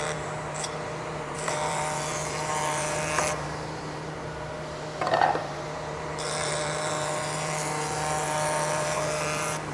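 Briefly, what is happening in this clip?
Jointer (planer-jointer) running with a steady hum while oak strips are fed across the cutterhead to joint their edges. Three cutting passes each bring in a louder, harsher cutting sound.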